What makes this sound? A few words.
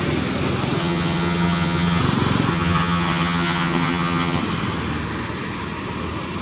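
engine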